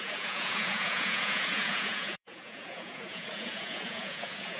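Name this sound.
ambient noise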